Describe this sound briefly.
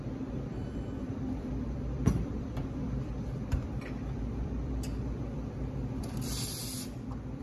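Rancilio Classe espresso machine humming steadily while a shot extracts, with a few light clicks and knocks.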